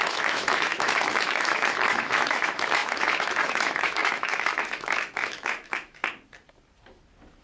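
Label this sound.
audience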